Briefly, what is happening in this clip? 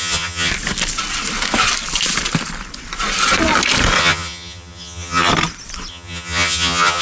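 Handling noise: rustling of a folded blanket and scattered knocks as bedding on a small wooden stool is moved, with footsteps on stony dirt.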